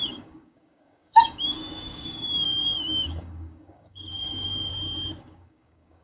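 Dog whining in three long, high-pitched cries at a nearly steady pitch, the middle one the longest. It is the nonstop crying of a dog with a severe neurological illness, which the owner could not tell was from pain or from fear.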